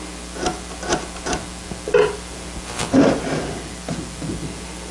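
A metal square and a pencil handled against a plywood panel while marking a line: a string of light, separate taps and knocks, the two loudest about two and three seconds in.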